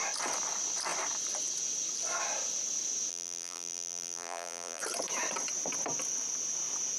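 Insects droning steadily at one high pitch. Sharp clicks and rattles from hands working a bass free of a landing net and lure come in a cluster about four and a half to five and a half seconds in.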